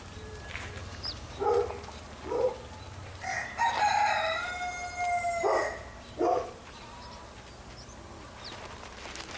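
Rooster crowing once, a long call of about two seconds, with short clucks before and after it.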